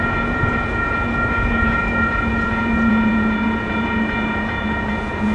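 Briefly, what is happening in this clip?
Union Pacific freight train rumbling at a grade crossing.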